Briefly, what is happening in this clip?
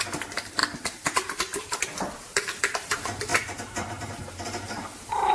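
A horse flapping and smacking its lips.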